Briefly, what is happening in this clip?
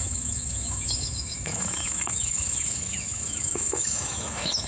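Outdoor ambience of birds chirping in repeated quick trills over a steady high-pitched insect drone, with a low rumble of wind.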